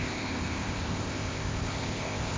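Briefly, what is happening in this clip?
Diesel buses, an articulated transit bus and highway coaches, driving past one after another with a steady low engine rumble and traffic noise.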